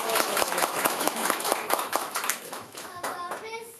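A group of people clapping, dense at first and thinning out about three seconds in, with voices starting near the end.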